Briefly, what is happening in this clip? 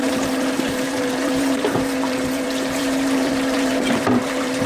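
Steady machine hum and rushing water aboard a boat, with a few light knocks of a kitchen knife on a wooden cutting board as raw fish is chopped for sashimi.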